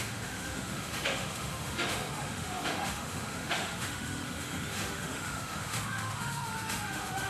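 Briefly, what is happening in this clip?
Vehicle siren wailing.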